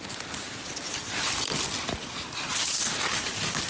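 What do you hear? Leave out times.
Footsteps and rustling through forest undergrowth.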